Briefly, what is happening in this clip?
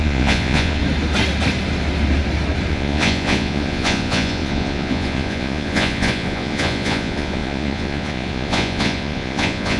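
Passenger coaches of an arriving train rolling past, their wheels clicking over rail joints in pairs and small groups.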